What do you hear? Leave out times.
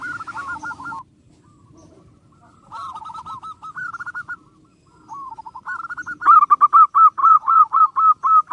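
Zebra dove (perkutut) singing.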